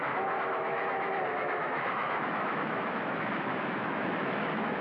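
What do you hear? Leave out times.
Steam train running at speed, a steady, loud noise throughout.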